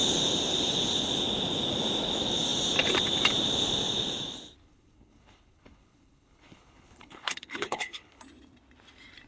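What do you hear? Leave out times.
Sparks struck at the burner of an Optimus remote-canister gas stove, a few sharp scrapes.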